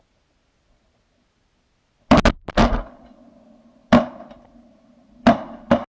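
A string of shotgun shots at flying ducks, fired from the gun carrying the camera: two or three blasts in quick succession a little over two seconds in, then single shots about a second and a half apart, each with a short echoing tail.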